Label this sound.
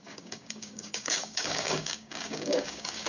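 plastic wrap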